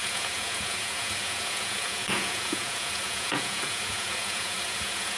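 Minced chicken and onion sizzling steadily in a frying pan. A sharp click about two seconds in and a lighter one about a second later.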